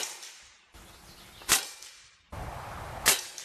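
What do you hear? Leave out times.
Suppressed 350 Legend bolt-action rifle fired through a Banish 46 suppressor.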